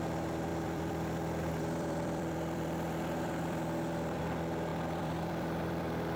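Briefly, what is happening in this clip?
Single-engine light airplane's piston engine and propeller running steadily in flight, heard from inside the cockpit.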